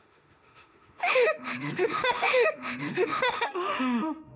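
A man laughing loudly in several bouts, starting about a second in.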